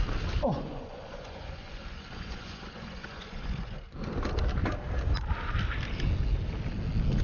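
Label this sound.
wind noise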